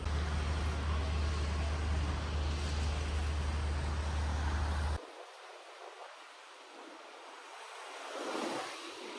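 Street traffic with a loud, steady low rumble that cuts off suddenly about five seconds in, leaving a quieter street. Near the end a small box truck drives past.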